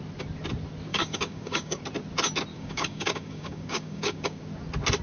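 A scatter of light, irregular clicks and taps as a lawnmower's pull cord is hooked into the cord guide on the handle tube.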